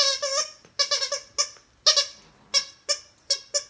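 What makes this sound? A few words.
squeaky toy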